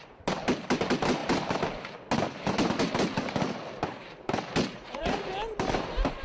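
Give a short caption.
Close-range automatic rifle fire.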